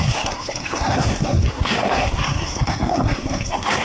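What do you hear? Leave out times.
Kayak paddle strokes dipping and splashing in river water.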